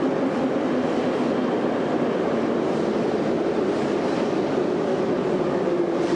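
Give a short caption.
Moscow Metro trains running along the platform: a loud, steady rumble of wheels on rail with an electric motor whine that falls slowly in pitch, several times over, as trains slow down.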